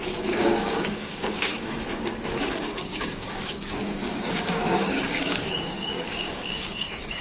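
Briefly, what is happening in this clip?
Water jetting from a hose onto tractor bodywork and the wet ground: a steady hiss with many small spattering splashes. Short chirps, like a small bird's, come and go behind it.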